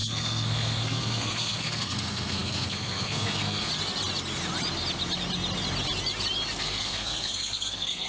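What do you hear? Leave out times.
A large flock of great-tailed grackles calling all at once, a dense chorus of squeaky whistles and chatter.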